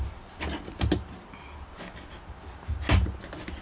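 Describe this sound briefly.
Sharp metal clicks and taps from needle-nose pliers working at a hard drive's rust-seized steel mounting bracket.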